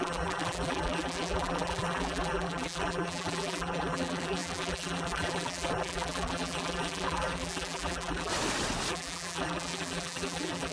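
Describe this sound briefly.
River water pouring steadily over a low weir, a constant rushing hiss with small splashy flickers.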